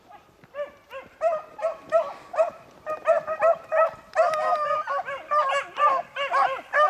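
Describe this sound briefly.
A pack of beagles baying as they run a rabbit's scent trail.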